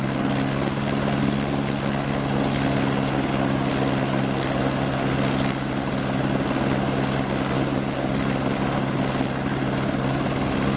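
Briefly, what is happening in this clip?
Airbus H125 (AS350 B3e Esquilo) helicopter running on the ground with its main rotor turning.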